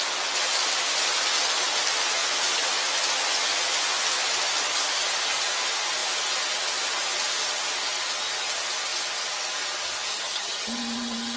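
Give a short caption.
Waterfall.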